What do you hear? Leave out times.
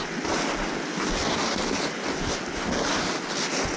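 Steady rushing noise of river water and wind.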